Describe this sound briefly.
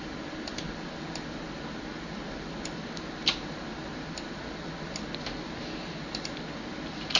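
Computer mouse clicks, short and sharp, scattered irregularly over faint room hiss.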